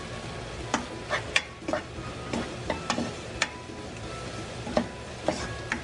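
A spatula stirring and tossing garlic scapes and fish cake in a frying pan, with irregular scrapes and knocks against the pan over a low, steady sizzle. This is the final mixing-in of sesame seeds.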